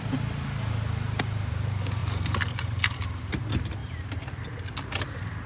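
Scattered light clicks and small rattles from a newly fitted aftermarket steering wheel and quick release being handled in a car, over a low steady hum.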